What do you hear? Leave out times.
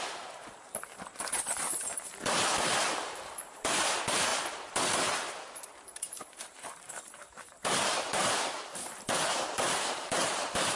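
Pistol shots fired in quick strings and pairs as a shooter moves through a practical-shooting stage, with steel targets ringing briefly on some hits.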